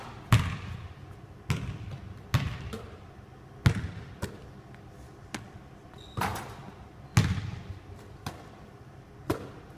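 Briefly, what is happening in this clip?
A basketball thudding again and again on a hard court during a run of three-point shots.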